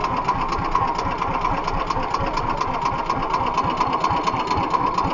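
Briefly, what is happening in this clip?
Small outrigger fishing boat's engine running steadily with a fast, even chatter.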